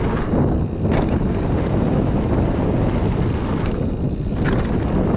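Wind rushing over an action camera's microphone as a mountain bike rolls fast down a dry dirt trail, with a steady tyre rumble. A few sharp knocks come through as the bike hits bumps, one about a second in and two more about three and a half to four and a half seconds in.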